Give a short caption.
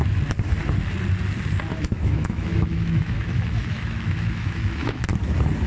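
Aerial fireworks firing and bursting in quick succession: a dense low rumble of launches and explosions, with sharp cracks scattered throughout.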